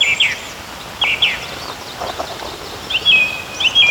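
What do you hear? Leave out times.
Songbirds singing faintly in short phrases of high chirps and trills, one after another with brief pauses, over a faint steady background hiss.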